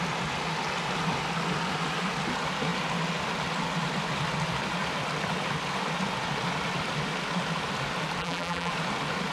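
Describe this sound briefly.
Big Lost Creek's water rushing steadily over rocks, an even wash of noise with no break.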